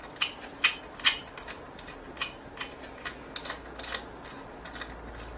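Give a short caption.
Irregular sharp clicks and ticks of the plastic LCD screen assembly of a Sony PMW-EX3 camcorder being worked on by hand during disassembly.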